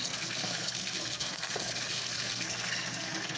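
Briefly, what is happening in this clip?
A small external 45-watt recirculating water pump running steadily with a low hum, while water gushes through its hoses back into the cooler reservoir.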